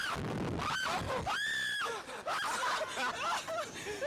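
Two riders screaming and laughing while being flung on a slingshot reverse-bungee ride, with one long, high, held scream about halfway through.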